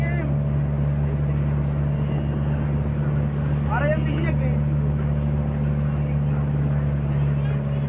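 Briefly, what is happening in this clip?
Steady drone of a motorized outrigger boat's (bangka's) engine running at a constant speed under way. Scattered passenger chatter sits over it.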